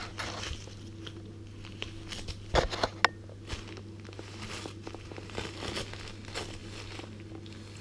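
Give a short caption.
A small terrier tearing and crumpling paper with its teeth: irregular crinkling and ripping, with a few sharp clicks.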